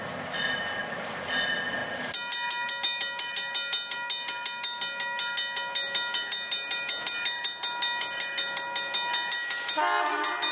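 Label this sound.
crossing bell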